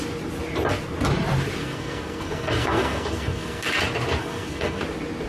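A handful of short knocks and clunks as household items are picked up and set down on a wooden kitchen countertop during cleaning, over a low steady hum.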